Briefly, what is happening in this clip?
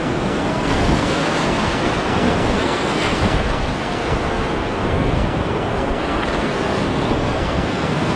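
Whitewater rapids rushing: a loud, steady noise of moving water.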